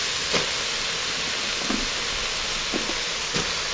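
Steady sizzling hiss from leeks cooking in an Instant Pot, with about four light knocks as diced potato cubes are dropped in and stirred with a wooden spoon.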